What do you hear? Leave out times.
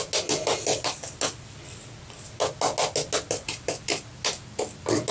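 Shaving brush working soap lather onto a bearded face and neck.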